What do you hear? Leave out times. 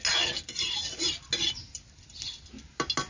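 A metal utensil scraping and clinking against a metal kadai and other cookware, irregularly.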